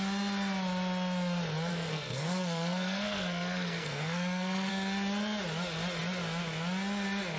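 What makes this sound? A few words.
chainsaw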